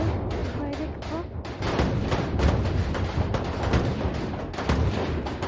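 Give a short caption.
M16 rifles firing on a shooting range.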